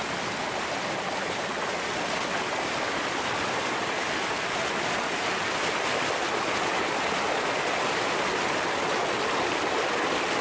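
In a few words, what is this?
stream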